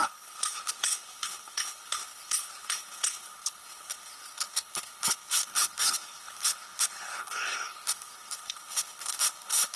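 Steel fire striker struck down the edge of a lump of quartz to throw sparks: about nine sharp clicking strikes, roughly three a second, the last one weaker. Faint rustling of hands handling the char cloth follows.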